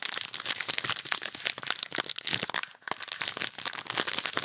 Open plastic packaging
Opening a plastic packaging. Recorded with Shure SM7B
open, packaging, plastic